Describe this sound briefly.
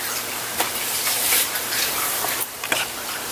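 Dryer sheets wrapped around baking soda crinkling and rustling as they are twisted shut by hand, with small irregular ticks and crackles.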